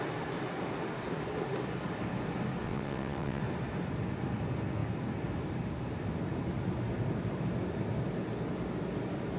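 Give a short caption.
Automatic car wash heard from inside the car.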